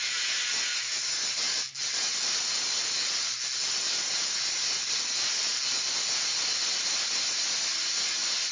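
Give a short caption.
Dremel rotary tool on a flex shaft running at high speed, its bit grinding at a rivet on the crib's metal frame to take it apart: a steady high-pitched hiss.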